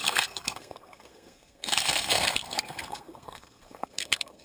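Dry brush and bare twigs crackling and snapping as they are pushed aside by hand, in two bursts: one at the start and a longer one about two seconds in. A few sharp snaps follow near the end.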